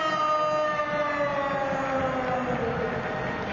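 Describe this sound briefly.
Arena goal horn sounding for a goal.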